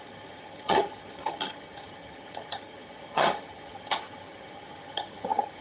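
Plastic Lego bricks clicking and clacking as pieces are picked out and handled: a scatter of sharp, irregular clicks, the loudest about three seconds in.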